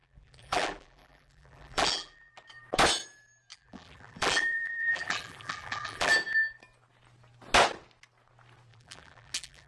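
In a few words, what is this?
pistol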